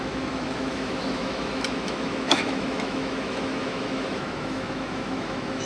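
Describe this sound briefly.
Nubway NBW CL218 portable lipo laser machine running with a steady mechanical hum, as it does in Lipo Laser mode with its pads lit.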